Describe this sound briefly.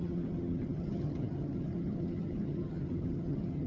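Steady low rumble and hum inside the cabin of a Boeing 767-300 airliner on the ground after landing.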